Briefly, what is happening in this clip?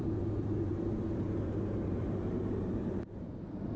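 Loud, steady engine drone heard from inside a vehicle.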